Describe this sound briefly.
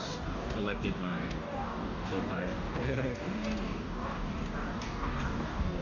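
Eating-house ambience: background chatter of other diners over a steady low rumble, with occasional sharp clicks as crab shell is picked apart at the table.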